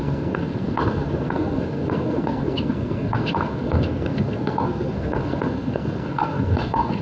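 Pickleball paddles striking a plastic ball in a fast rally: a run of sharp, ringing pops, one to three a second, some in quick pairs. A dull thump comes near the end.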